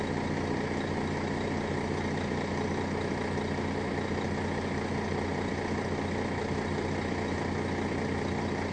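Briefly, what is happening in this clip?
A 2001 MCI D4000 coach's Detroit Diesel Series 60 inline-six diesel idling steadily.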